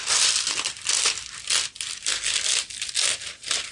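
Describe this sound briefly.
Clear plastic protective film on a diamond-painting canvas crinkling as hands smooth and press it back down over the canvas, in a run of irregular rustles and swishes.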